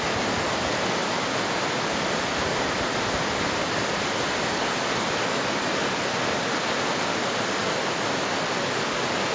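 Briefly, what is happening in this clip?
Waterfall pouring into a plunge pool: a steady, even rush of falling water that does not let up.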